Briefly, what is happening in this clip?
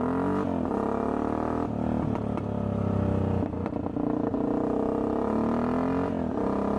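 Yamaha XT660X single-cylinder engine exhaust through Scorpion mufflers gutted of their fiberglass packing, loud, as the bike accelerates and shifts up: the pitch rises and drops back several times.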